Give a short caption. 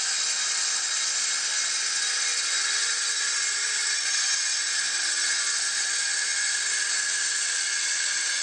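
Porter-Cable circular saw with a water-fed diamond blade cutting through a granite countertop slab: a steady high-pitched whine with grinding.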